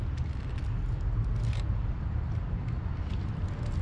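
Steady low outdoor rumble, with a few short faint crackles from a foil-wrapped burrito being bitten and chewed.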